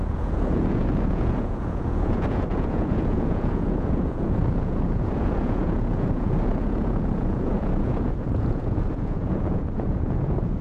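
Heavy wind buffeting on the microphone of a motorcycle at highway speed, with engine and road noise underneath. Steady throughout, with no breaks.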